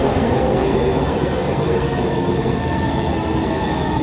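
Kawasaki C151 metro train running through a tunnel, heard from inside the carriage: a steady rumble of wheels and running gear with electric motor tones that drift lower as the train slows for the next station.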